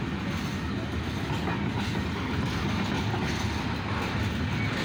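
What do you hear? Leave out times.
Freight wagons, container flatcars and open box wagons, rolling past close by.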